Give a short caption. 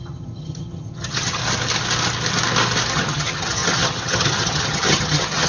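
Crinkling plastic bag and crackling dry vermicelli noodles as they are pulled out and pushed into a glass mason jar, in two stretches, with a couple of sharp clicks.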